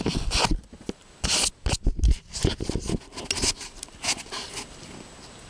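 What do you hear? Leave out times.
Camera-handling noise.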